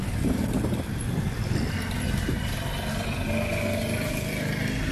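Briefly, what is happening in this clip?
A car approaching and passing, its engine and tyres giving a steady rumble.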